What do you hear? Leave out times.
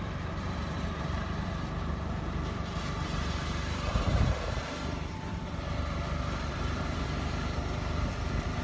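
Auto-rickshaw's small engine running steadily while it drives, heard from inside the passenger cabin.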